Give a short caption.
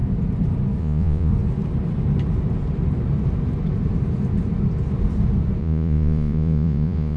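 A car being driven: a steady low engine and road rumble.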